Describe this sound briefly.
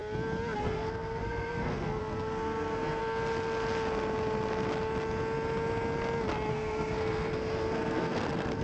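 BMW S1000RR superbike's inline-four engine heard onboard at racing speed, with wind rush.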